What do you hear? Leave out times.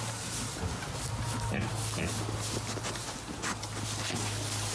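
Pigs grunting low and quiet, with a few short, sharper grunts spread through.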